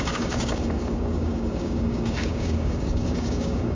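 Paintbrush scratching paint across a painted panel: a quick run of short strokes at the start and another brief stroke about two seconds in, over a low steady hum.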